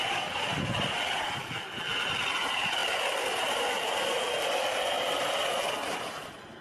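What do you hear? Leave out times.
A steady high-pitched electric motor whine over a hiss.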